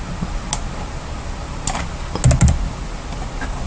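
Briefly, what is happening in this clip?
Computer keyboard keystrokes.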